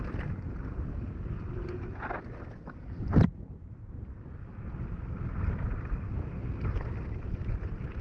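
Mountain bike riding fast down a dirt trail: knobby tyres rolling over packed dirt and loose stones, with wind rushing over the microphone. A single sharp knock from the bike about three and a half seconds in.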